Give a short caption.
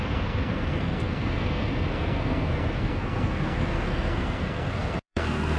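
Steady jet engine noise from a twin-engine airliner rolling out on the runway just after landing.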